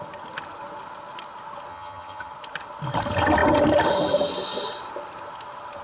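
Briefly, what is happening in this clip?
Scuba regulator exhalation.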